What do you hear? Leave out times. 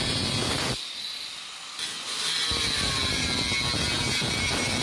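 Angle grinder with a cutting disc cutting through perforated steel cable tray, a loud grinding with a steady high whine.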